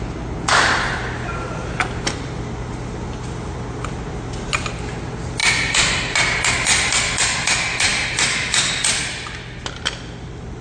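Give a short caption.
Metal tools clinking and scraping on metal.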